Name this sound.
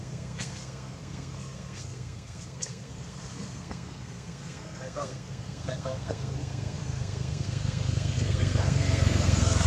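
vehicle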